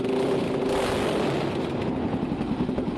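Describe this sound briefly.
Yamaha XT660X single-cylinder engine running at idle through a handmade exhaust, a steady, rapid pulsing beat.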